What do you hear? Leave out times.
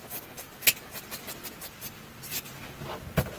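Scissors cutting men's dress shirt fabric: scattered sharp clicks of the blades.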